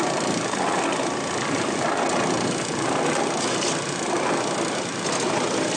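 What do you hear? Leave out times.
Oreck Orbiter orbital floor machine running steadily, its pad spinning paper towels over a diamond-plate metal tray to buff off dried wax.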